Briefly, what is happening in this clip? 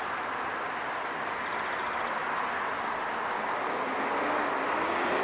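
Small waterfall pouring into a stream pool: a steady rush of falling and splashing water.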